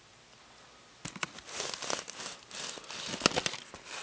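Crinkling and crackling handling noise, an irregular run of sharp clicks starting about a second in.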